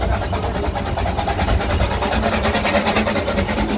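Miniature railway train running along the track: a steady low rumble of wheels on rail, with the locomotive's engine running.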